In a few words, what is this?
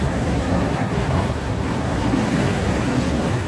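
ocean waves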